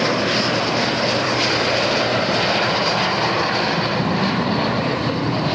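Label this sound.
jet aircraft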